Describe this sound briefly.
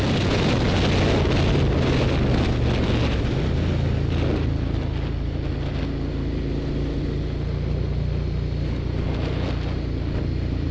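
Motorcycle under way: a steady low engine drone under heavy wind noise on the microphone.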